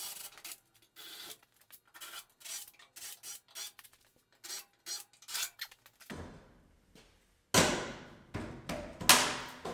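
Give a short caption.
Hammer and pry bar working aluminum trim off a horse trailer.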